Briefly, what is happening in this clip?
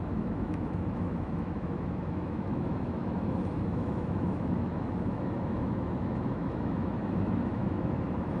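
Steady road and engine noise inside a moving car's cabin: a low, even rumble of tyres on the road and engine hum while driving at speed.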